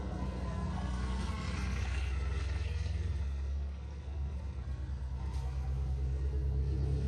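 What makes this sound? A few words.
rumble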